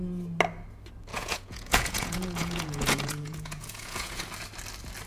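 Thin plastic packet crinkling and crackling as it is handled and opened, with a few sharp clicks in the first two seconds.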